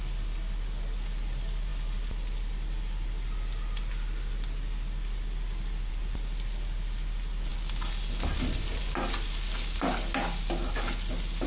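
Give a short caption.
Chopped onions, green chillies and curry leaves sizzling steadily in hot oil in a non-stick kadai.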